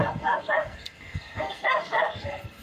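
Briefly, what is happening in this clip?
A dog barking in short groups of barks.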